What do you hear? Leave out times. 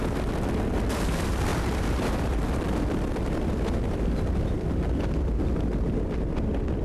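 Thunderstorm with rain: a continuous deep rumble of thunder.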